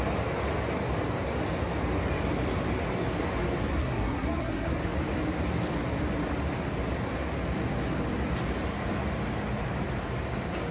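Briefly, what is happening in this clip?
Cabin of an MTR M-Train electric multiple unit running in a tunnel: a steady loud rumble of wheels and running gear under a motor whine that falls in pitch as the train slows towards a station.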